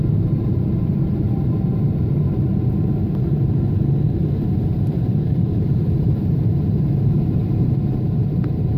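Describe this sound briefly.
Airliner's turbofan engines at high thrust during lift-off and climb, heard inside the cabin at a window seat.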